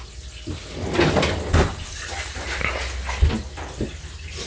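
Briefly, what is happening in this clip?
Kitchen utensils and dishes knocking and clinking.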